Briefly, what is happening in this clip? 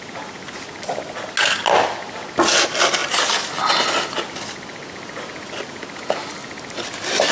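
Card stock being handled on a cutting mat: a few sharp taps and knocks as the panel is set down and picked up.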